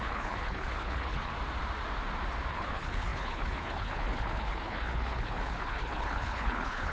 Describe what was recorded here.
Binaural recording of a walk through the underground passage below Boulevard Montparnasse. Recorded with Soundman OKM on Sony PCM D100